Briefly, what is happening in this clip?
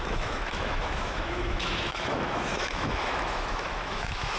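Ice hockey play: skates scraping across the ice, with sharp clacks of sticks and puck at irregular moments.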